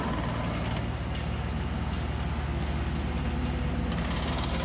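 Excavator's diesel engine running steadily with an even, fast low throb.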